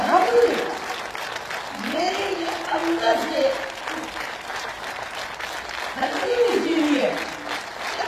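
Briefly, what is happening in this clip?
Audience applauding, a dense patter of clapping that runs on, with a voice speaking over it.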